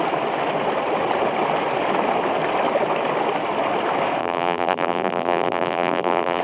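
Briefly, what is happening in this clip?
Shallow, ice-edged stream flowing over rocks: a steady, even rush of running water.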